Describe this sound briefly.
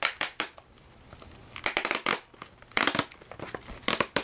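Clear plastic blister packaging being handled and pulled open.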